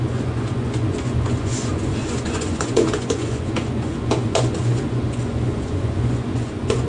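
Shaving brush working lather over the face: soft scratchy brushing with a few sharp clicks, the loudest about three and four and a half seconds in, over a low steady hum.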